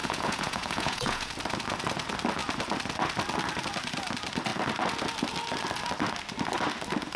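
Paintball markers firing rapid strings of shots, a fast popping that comes in bursts, with one sharper, much louder crack about a second in.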